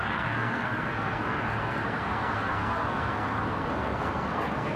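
Steady low engine hum of idling vehicles under an even hiss of street noise.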